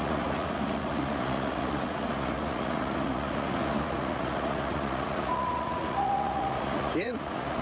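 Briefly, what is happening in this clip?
Diesel High Speed Train units running in the station: a steady engine rumble.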